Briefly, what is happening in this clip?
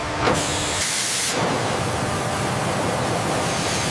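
Factory machinery.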